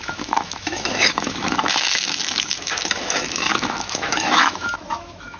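Food sizzling as it fries in hot oil in a pan, with a spatula scraping and stirring against the pan. The sizzle thins out about four and a half seconds in.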